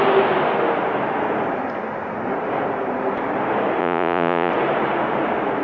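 Snowstorm wind making a steady rushing noise that eases slightly about two seconds in, then holds.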